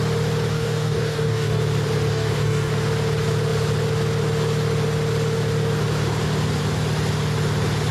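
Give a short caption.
Tow boat's engine running steadily at an even pitch, over a constant hiss of water and wind.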